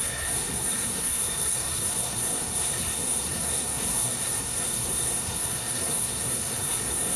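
Brent electric potter's wheel running with a steady hum while it spins the wet clay.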